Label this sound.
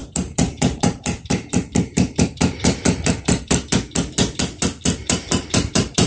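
hammer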